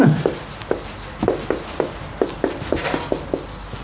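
Writing on a lecture-room board: a string of short, irregular taps and strokes, about three a second, as a formula is written out.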